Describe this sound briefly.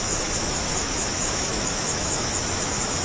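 A steady chorus of insects chirping in a fast, even pulse, high in pitch.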